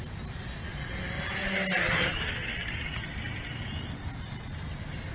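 JJRC H11WH toy quadcopter flying, its motors and propellers giving a faint high whine whose pitch shifts as the throttle changes. A louder swell of noise comes about one and a half seconds in and fades within a second.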